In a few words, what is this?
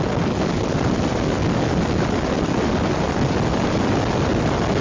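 vehicle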